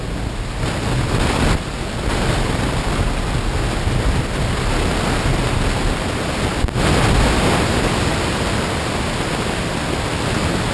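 Steady rushing road noise inside a moving car's cabin, with a few short knocks about one to two seconds in and a sharper one about halfway through.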